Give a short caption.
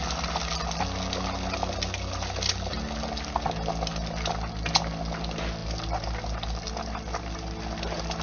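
Eggs frying in ring molds in a stainless steel skillet, just cracked into the hot pan: a steady sizzle scattered with small pops and crackles.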